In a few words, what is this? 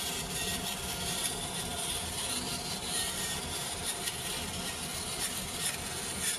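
pepper mill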